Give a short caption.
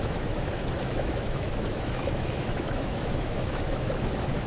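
Steady running-water noise, like a stream, with faint short high chirps now and then.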